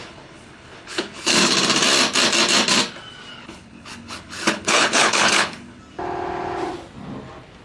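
Cordless impact driver running screws into wooden slats, in two bursts of about a second and a half and a second, each a rapid hammering rattle. Near the end a shorter, quieter steady whir.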